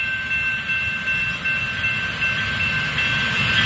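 Amtrak Midwest passenger train led by a Siemens Charger diesel-electric locomotive approaching, its low rumble growing louder toward the end, with a few steady high ringing tones over it.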